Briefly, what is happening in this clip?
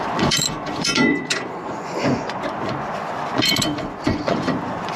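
Socket ratchet wrench clicking as a new shear bolt is tightened on a snowblower's auger shaft. A few scattered clicks come first.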